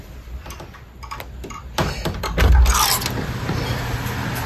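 A wooden door being opened by its metal lever handle: light clicks, then a dull bump and scrape as the door swings open about two and a half seconds in.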